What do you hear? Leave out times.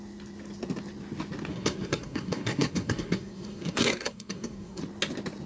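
Irregular clicks, taps and knocks of an LED TV's circuit board being handled and fitted back onto the TV's sheet-metal back chassis, its cable connectors plugged in. A few louder knocks stand out.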